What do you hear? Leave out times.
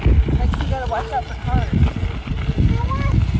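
Wind buffeting the microphone, an uneven low rumble.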